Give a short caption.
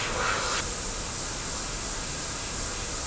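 Airbrush spraying white paint.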